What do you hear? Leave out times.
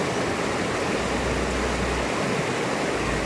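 Steady rush of flowing river water.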